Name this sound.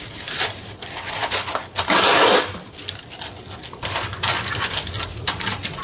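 paper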